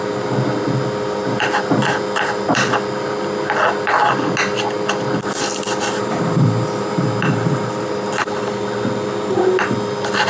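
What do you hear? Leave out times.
Knife chopping garlic, ginger and onion on a wooden chopping board.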